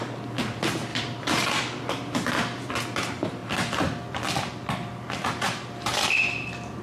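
Vinyl wrap film crinkling and rustling as it is pulled and stretched over the curved front edge of a car hood and pressed down with a felt-edged hard card, in irregular strokes. The loudest stroke comes about six seconds in, with a brief squeak.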